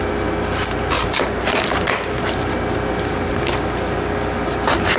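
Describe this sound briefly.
A large kitchen knife cutting a candy-coated whole apple on a cutting board: sharp cracks of the hard sugar shell breaking and knocks of the blade on the board, coming in irregular clusters, over a steady low hum.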